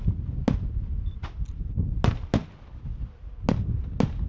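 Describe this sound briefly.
Aerial firework shells bursting in quick, irregular succession.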